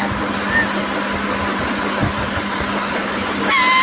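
Steady outdoor background noise with a constant low hum. Near the end comes a single clear, high, pitched call held for about a second.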